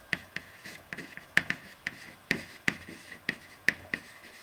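Chalk writing on a chalkboard: a quiet run of irregular sharp taps and short scratches, a few a second, as words are written. The taps stop a little before the end.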